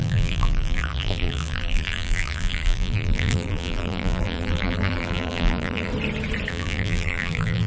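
Hot oil sizzling and crackling around scallion pancakes deep-frying in a wide wok, with a steady low hum underneath and one sharp click about three seconds in.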